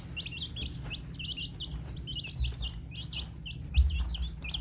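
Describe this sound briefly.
A group of baby chicks peeping continuously, a rapid stream of short high-pitched calls that each fall in pitch.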